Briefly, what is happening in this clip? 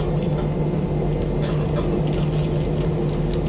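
Steady low drone inside the cabin of an Airbus A320-200 as its flaps and slats extend. It is a constant hum with a held low tone and a few faint clicks.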